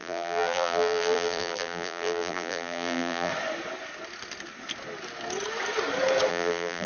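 Hydraulic trolley jack being worked under a truck's front axle: repeated squeaks that rise and fall about once a second, with sharp metallic clicks, as the jack is pumped and let down.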